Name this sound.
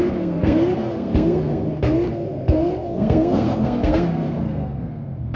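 car engine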